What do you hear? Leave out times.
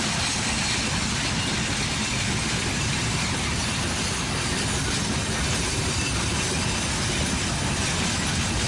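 Broad-gauge freight wagons rolling past: a steady rumble and rattle of wheels on rail that keeps up without let-up.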